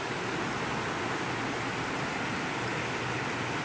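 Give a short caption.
Creek water running over small cascades and stepped rock ledges.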